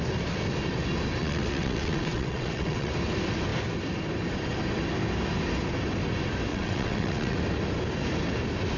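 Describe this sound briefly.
Freight cars of a long manifest train rolling past, a steady rumble of wheels on rail.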